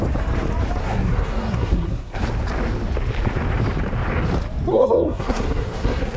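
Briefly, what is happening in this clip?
Wind buffeting the microphone, a steady low rumble throughout.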